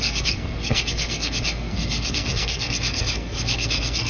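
Sandpaper rubbed by hand back and forth over the rusty shaft of an air-conditioner fan motor: quick rasping strokes in short runs with brief pauses. The sanding scours off the rust that is keeping the bearing from sliding off the shaft.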